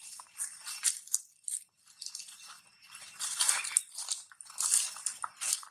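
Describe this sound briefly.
Footsteps crunching and rustling through dry fallen leaves, in an irregular run of crackles with a couple of brief pauses.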